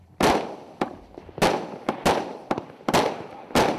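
A 49-shot, 0.8-inch-calibre firework cake firing in quick succession: about ten sharp bangs, roughly two a second and some in close pairs, each followed by a short echoing tail.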